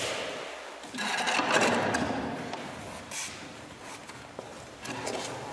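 A wooden chair scraping across a tiled floor as it is pulled out and sat on: a rough rasp that swells about a second in and fades away over the next couple of seconds.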